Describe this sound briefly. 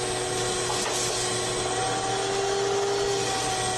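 Shop vacuum running steadily while cleaning out the dryer base.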